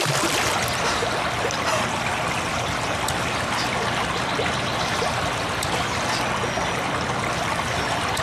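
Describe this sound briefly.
Steady wash of open water.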